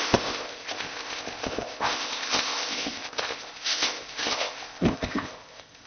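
Plastic-wrapped packages crinkling and cardboard box flaps rustling as items are handled and packed into a cardboard box, with a few sharper knocks.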